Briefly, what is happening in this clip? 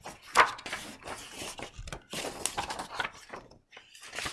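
Paper pages of a picture book rustling and flapping as the book is opened and leafed through, with scattered soft handling clicks and taps.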